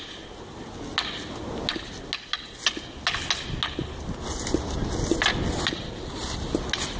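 Wooden sticks clacking against each other in sparring: about a dozen sharp, irregular strikes, several in quick succession between two and four seconds in, with gaps between exchanges.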